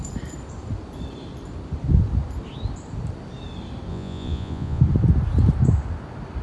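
Outdoor ambience with a few short, faint bird chirps, and low rumbles on the microphone about two seconds in and again around four and a half to five and a half seconds in.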